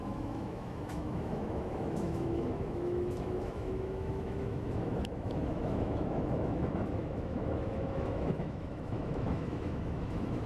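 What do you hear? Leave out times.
Keikyu New 1000 series train's Toyo IGBT-VVVF inverter and traction motors whining in rising tones as the train accelerates away from a station, heard inside the passenger car. Steady wheel and running noise sits under it, with a few sharp clacks over rail joints.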